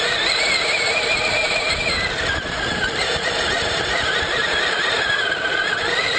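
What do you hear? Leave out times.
Electric motor and gear drivetrain of a Traxxas Summit RC 4x4 truck whining as it drives over sand.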